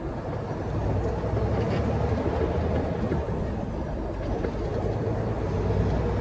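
Lorry engine running with a steady low drone under road noise while the truck is being driven.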